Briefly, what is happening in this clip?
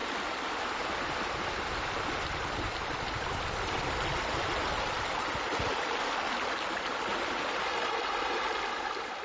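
Pool waterfall: water spilling and splashing into a pool in a steady rush.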